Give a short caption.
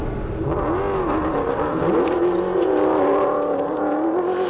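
Rally car engine revving hard as it launches, starting with a sudden loud onset.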